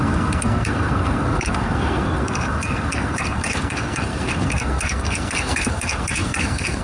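Hand ratchet wrench clicking in quick, uneven runs, several clicks a second, starting about two and a half seconds in, as a bolt on the intake mounting is run in.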